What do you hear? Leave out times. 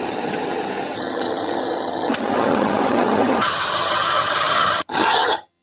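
Metal lathe spinning a stainless steel workpiece against a carbide cutting insert.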